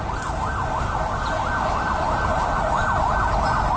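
A siren sounding a fast up-and-down yelp, about three sweeps a second, over background crowd noise.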